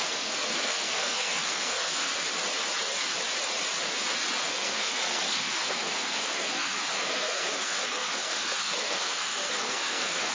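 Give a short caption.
Waterfall pouring over boulders into a rock pool: a steady, unbroken rush of falling water, heaviest in the high hiss.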